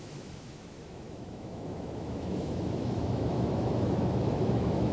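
Low rumbling rush of turbulent water and breaking surf, dipping about a second in, then building back up and holding steady.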